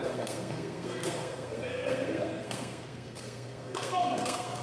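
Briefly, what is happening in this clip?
Woven sepak takraw ball kicked back and forth, a handful of short sharp knocks, over crowd voices and calls.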